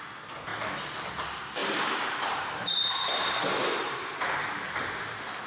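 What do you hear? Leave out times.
A table tennis rally: the ball clicks rapidly back and forth between bats and table, with short breaks between points.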